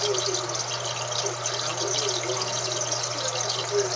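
Aquarium water trickling and bubbling continuously, with small gurgles, over a steady low hum.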